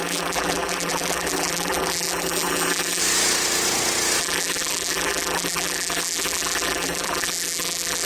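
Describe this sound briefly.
Engine of a trailer-mounted high-pressure water blaster running steadily, with the hiss of the water jet spraying onto a corrugated iron roof.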